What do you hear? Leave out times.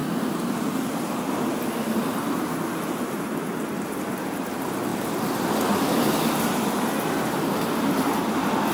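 City street traffic.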